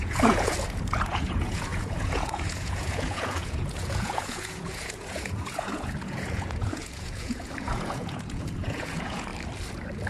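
Legs wading through shallow seawater, with irregular sloshing and splashing at each step.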